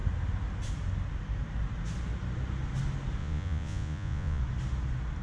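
A kitten crunching dry kibble, heard as faint crisp clicks about once a second, over a steady low rumble.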